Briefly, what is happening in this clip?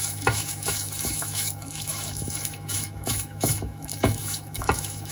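Wooden spatula stirring and scraping shredded cabbage frying in a black pot, with a light sizzle.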